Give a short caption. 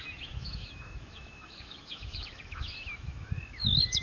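Outdoor birdsong ambience.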